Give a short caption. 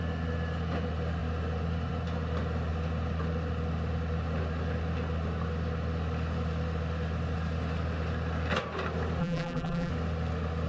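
Komatsu PC200 long-arm excavator's six-cylinder diesel engine running steadily under working load, a deep even hum.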